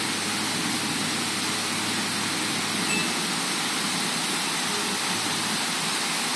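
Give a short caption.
Heavy rain pouring steadily, an even hiss with no let-up.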